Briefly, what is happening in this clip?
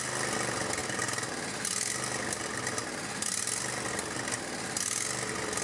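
Briggs & Stratton 24 hp Intek V-twin lawn-mower engine on its first start after an engine swap.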